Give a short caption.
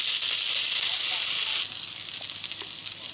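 Stir-frying in a wok: fish balls and fish cake sizzling in oil and chilli paste while a metal spatula scrapes and clacks against the pan.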